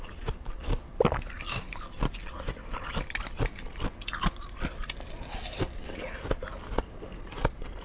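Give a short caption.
Close-miked biting and crunching of frozen slush ice, with chewing: many irregular crisp crunches throughout.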